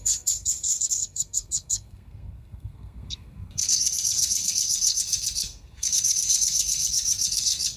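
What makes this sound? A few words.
nuthatch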